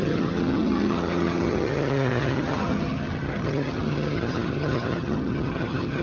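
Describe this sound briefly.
Cannondale 440 quad's single-cylinder four-stroke engine being ridden hard, its revs climbing and falling with the throttle and gear changes.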